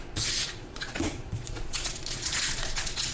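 Foil wrapper of a 2014 Panini Contenders football card pack being torn open and crinkled by hand: a run of faint rustles and crackles that grows denser toward the end, with one sharp tap about a second in.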